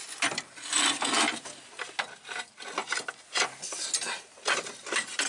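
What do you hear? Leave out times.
Hand-tool work on the bolts of a T-40AM tractor's floor panel: about a dozen short, irregular rasping and scraping strokes.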